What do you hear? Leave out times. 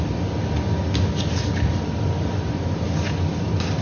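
Scissors snipping through a banana leaf: a run of short, crisp cuts.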